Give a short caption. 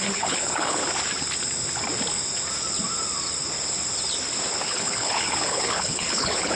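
Water splashing and sloshing as baby elephants wade and kick in a shallow pool, over a steady high insect drone.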